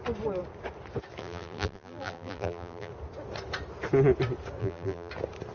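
Brief snatches of people's voices, mostly not words that can be made out, with scattered clicks and taps between them.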